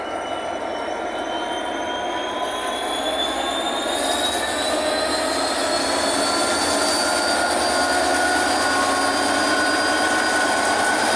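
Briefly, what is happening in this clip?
Class 66 diesel-electric locomotive's two-stroke EMD engine pulling away close by, its engine note and turbocharger whine rising steadily in pitch and loudness as it accelerates.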